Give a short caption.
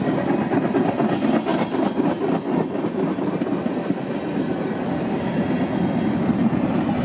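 Mixed freight train of autoracks, tank cars and covered hoppers rolling past close by: a steady, loud rumble and clatter of steel wheels on the rails, with rapid clicking over the rail joints.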